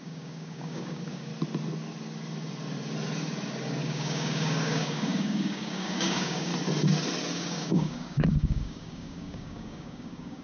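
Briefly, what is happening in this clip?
A leather baseball glove being handled and rubbed over with conditioner on a wooden tabletop. A rising rubbing noise comes first.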